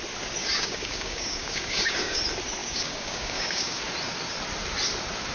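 Birds chirping in a forest, short high notes repeated every second or so, over a steady hiss of background noise, with some low rumbling near the end.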